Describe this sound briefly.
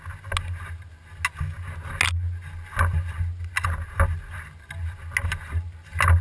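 Handling noise from a camera mounted on an Airrow bow as the player moves: irregular knocks and clicks over a steady low rumble.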